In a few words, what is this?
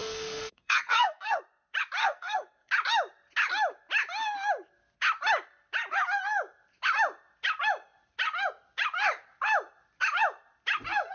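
dog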